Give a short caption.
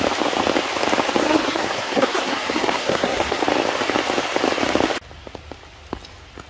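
Heavy rain pattering densely on leaves and ground.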